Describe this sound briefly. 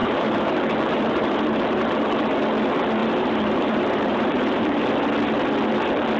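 Light sport aircraft's engine and propeller running at takeoff power, a loud steady drone heard from inside the cabin through the takeoff roll and climb-out.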